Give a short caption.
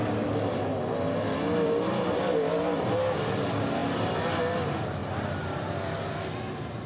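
Several dirt-track modified race cars' V8 engines running loudly around the oval, their pitch rising and falling through the corners.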